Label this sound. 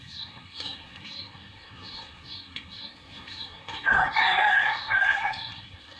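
rooster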